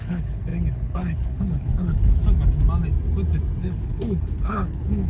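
Steady low road and engine rumble inside a moving car's cabin, with a voice singing in an even rhythm over it, about two syllables a second.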